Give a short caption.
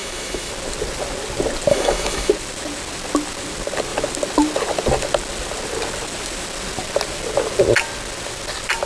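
Underwater sound through a camera housing on a speargun: a steady hiss with scattered sharp clicks and knocks from the gear.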